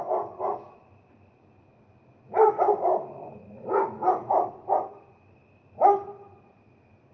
Dog bark, Open window, Human movements, -23LUFS
Recorded in Budapest (Hungary) with a Zoom H1.
ambience, animal, bark, barking, cricket, distant, dog, field-recording, growl, growling, human, movement, night, rumble, sigh, talk, traffic, window